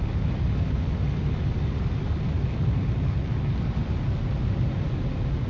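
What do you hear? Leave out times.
Experimental noise drone.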